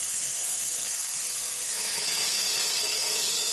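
HANDTEK Cut-40 air plasma cutter hissing steadily as its arc cuts through the casing of a car muffler.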